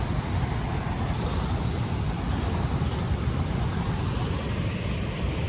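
Steady outdoor rushing noise with no distinct tones, heaviest in the low end.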